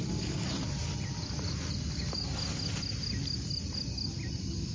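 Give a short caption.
Outdoor ambience.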